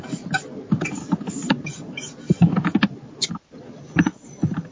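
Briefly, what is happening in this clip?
Chalk-paint brush working paint onto a cake pan: irregular short scratchy strokes and light taps.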